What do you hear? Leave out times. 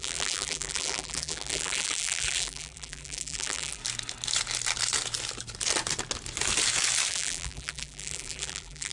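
Trading card pack wrappers being torn open and crinkled, over and over, as packs of Panini Donruss football cards are ripped.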